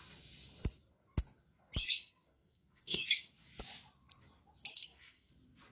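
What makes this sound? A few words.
lovebird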